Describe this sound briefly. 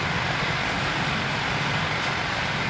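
Bench drill press running steadily in a metal workshop, drilling through a steel shovel blade, with a continuous machine hum.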